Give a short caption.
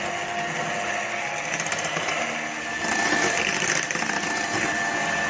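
Electric hand mixer whipping egg whites to stiff meringue, its motor giving a steady whine.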